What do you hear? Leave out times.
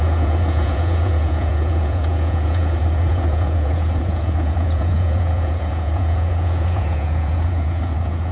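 Heavy diesel earthmoving machinery running close by, a loud deep steady engine drone.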